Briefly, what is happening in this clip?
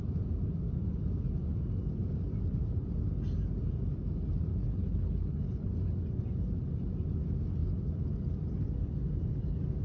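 Cabin noise inside an Airbus A320-214 jetliner: a loud, steady low rumble of its CFM56 jet engines and the airflow past the fuselage as the aircraft takes off.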